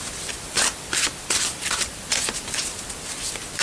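A deck of tarot cards being shuffled by hand: a faint string of short, irregular card slaps and flicks.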